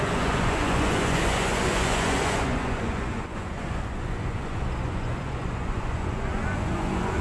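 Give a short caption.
City traffic at a bus stop: diesel city buses running and pulling in and away, with cars passing.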